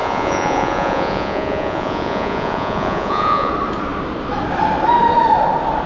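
Indistinct chatter of many people in a large hall, no single voice clear, with a raised, drawn-out voice standing out about five seconds in.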